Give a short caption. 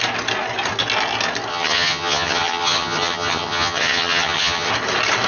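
Marbles and plastic balls rolling and clattering down a plastic marble run's chutes, funnel and curved tracks: a steady stream of clicks and rattling.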